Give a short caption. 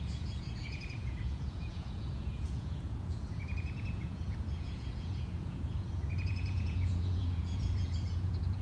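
Several small songbirds calling and chirping.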